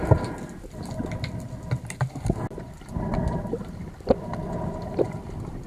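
Sea water sloshing and rushing around a diver's camera, swelling twice, with scattered sharp clicks and crackles.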